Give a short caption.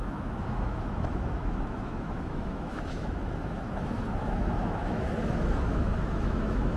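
Street traffic: steady city-road noise of cars and vans driving past, with a low rumble.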